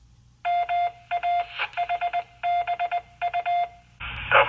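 A Morse code tone over an amateur radio link, a single beeping pitch keyed on and off in short and long elements, the kind of CW identifier a repeater sends. Near the end the receiver hiss opens and a voice starts coming through the radio.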